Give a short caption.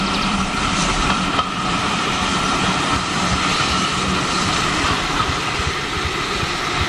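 Steam-hauled passenger train passing.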